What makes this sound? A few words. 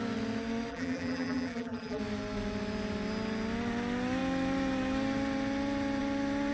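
drone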